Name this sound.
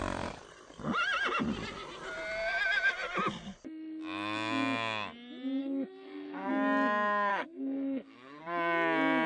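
animals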